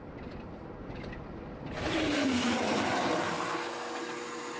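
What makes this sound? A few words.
diesel locomotive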